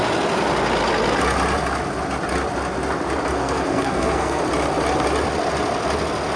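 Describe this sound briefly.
Old crawler tractor's engine running steadily.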